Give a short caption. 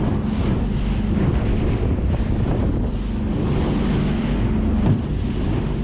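Outboard motor of a small rigid inflatable boat running steadily while pushing through choppy ocean swell, with strong wind buffeting the microphone and scattered short thuds as the hull hits the waves.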